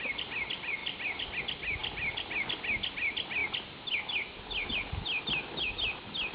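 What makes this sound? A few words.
bird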